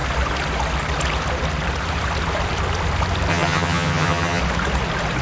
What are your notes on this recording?
there's a river under the street